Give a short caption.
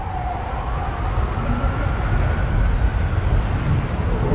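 Street traffic rumble with a faint, distant siren slowly rising and falling in pitch.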